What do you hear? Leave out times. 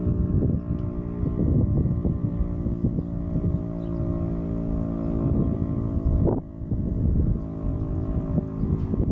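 Federal Signal Thunderbeam RSH-10 outdoor warning siren sounding its alert signal, a steady held tone, with wind buffeting the microphone.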